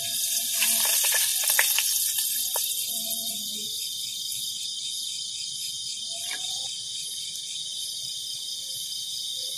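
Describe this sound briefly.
Butter sizzling as it melts in a camping pot over a portable gas stove.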